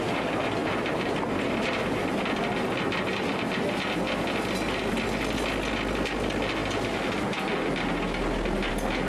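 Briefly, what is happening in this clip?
Mine train running steadily through a rock tunnel: a continuous loud rumble and rattle of the cars on the track.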